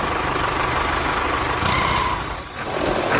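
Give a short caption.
Tractor engine running steadily at idle with a low, even throb.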